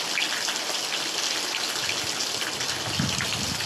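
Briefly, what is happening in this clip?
Steady rain: an even hiss with many separate drops ticking sharply through it.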